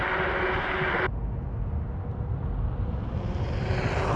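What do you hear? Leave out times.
Wind noise and road rumble while riding an Apollo Ghost electric scooter at speed, with a faint steady whine.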